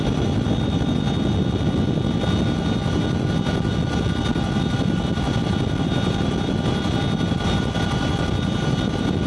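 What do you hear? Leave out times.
Boeing CH-47 Chinook tandem-rotor helicopter in flight, heard from aboard: steady rotor and turbine noise with several high, steady whining tones on top.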